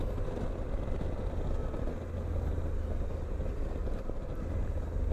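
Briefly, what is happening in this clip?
Steady wind rush and engine noise of a Suzuki V-Strom 800DE, a 776 cc parallel-twin motorcycle, cruising on the highway, heard from the rider's position.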